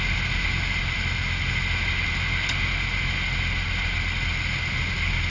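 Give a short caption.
Light single-engine piston airplane's engine and propeller droning steadily, heard from inside the cabin on final approach and landing.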